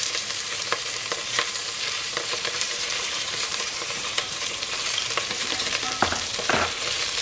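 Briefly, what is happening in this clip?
Lemongrass and mushroom stems sizzling in oil in an aluminium pot, stirred with long wooden chopsticks. A steady frying sizzle runs under frequent short clicks and scrapes as the chopsticks knock against the pot.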